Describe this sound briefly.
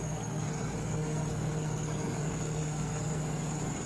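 Sakpattana KM-D 4.1 rice combine harvester with a 225 hp turbocharged engine running steadily under load while cutting and threshing rice: a constant deep hum with a thin high whine that wavers slightly in pitch.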